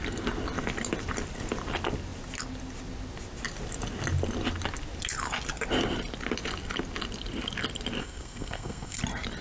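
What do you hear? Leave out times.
Close-miked chewing and biting of saucy seafood boil food: wet mouth sounds with irregular clicks and a few louder bites.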